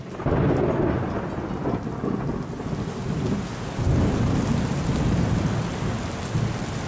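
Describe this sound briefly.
Thunderstorm.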